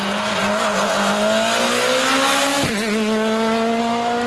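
Rally car engine pulling hard under acceleration, its note climbing steadily, with a quick upshift about three seconds in after which it climbs again.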